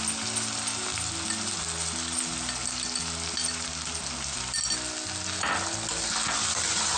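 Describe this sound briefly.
Onions and spice powders sizzling in a kadai, stirred with a metal spatula that scrapes and clicks against the pan.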